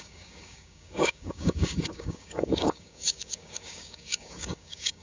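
LEGO plastic pieces handled and pressed together: a quick run of sharp clicks and knocks, the loudest about two and a half seconds in, then a few lighter clicks.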